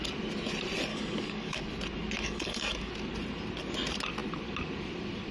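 Knife blade scraping and clicking against the rim of a steel tumbler as the baked dough seal over its mouth is pried off. The clicks are irregular and light, the loudest just under one and a half seconds in, with a quick cluster of them shortly after.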